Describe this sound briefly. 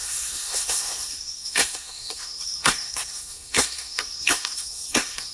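Sharp knocks or taps.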